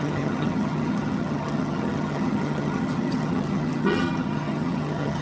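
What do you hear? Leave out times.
Novitec N-Largo Ferrari F12's V12 engine running at a steady, unchanging note.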